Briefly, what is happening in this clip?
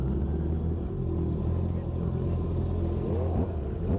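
Motorcycle engines idling steadily at a standstill, a low, even hum with no revving.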